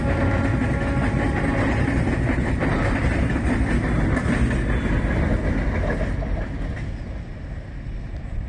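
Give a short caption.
Indian Railways electric multiple-unit passenger train passing close by, its wheels clattering on the rails.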